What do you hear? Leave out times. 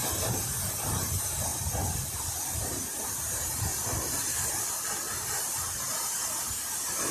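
Waterfall plunging into a rock pool.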